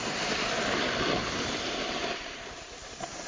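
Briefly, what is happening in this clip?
Wind rushing over the microphone of a skier's action camera, with skis sliding over groomed snow during a downhill run.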